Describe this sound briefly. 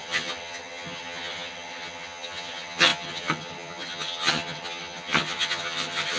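Clear plastic bag crinkling and rustling in hands, with scattered sharper crackles and small clicks, over a steady background hum.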